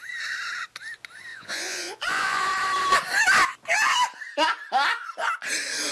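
A person's high-pitched wheezing laugh: short squeals two or three times a second, then louder, longer laughing and shrieking from about one and a half seconds in.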